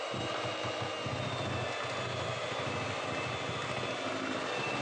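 Bosch electric hand mixer running steadily, its beaters whisking chocolate cake batter in a bowl.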